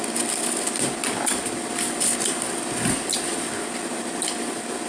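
Scattered small sharp clicks and light knocks, about eight in four seconds with one duller knock near the middle: the sounds of sipping from a stemmed glass and handling it and a plastic juice bottle.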